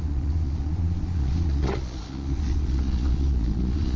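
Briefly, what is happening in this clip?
Steady low mechanical rumble with a constant hum, the heavy background noise of a running vehicle engine nearby.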